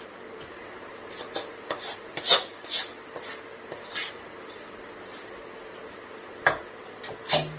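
A metal spoon scrapes and knocks against a steel kadhai in irregular strokes, working a sticky dry-fruit and sugar-syrup mixture out into a steel plate.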